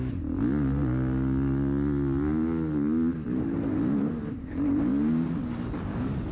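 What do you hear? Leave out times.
Dirt bike engine revving hard under load in deep sand, its pitch climbing and dropping again and again as the throttle is worked and gears change, with a steady rush of wind over it.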